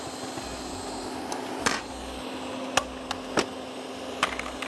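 A handful of sharp clicks and clacks as a flat beater is fitted to a stand mixer and the mixer head is handled over a steel bowl, over a steady faint hum.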